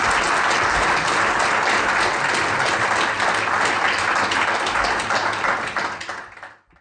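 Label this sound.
audience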